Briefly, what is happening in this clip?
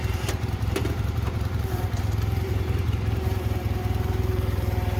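International Cub Cadet 782 garden tractor engine running steadily.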